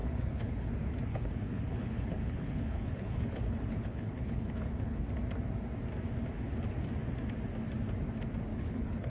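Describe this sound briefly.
City bus driving, heard from on board: a steady low drive and road rumble with small rattles and knocks.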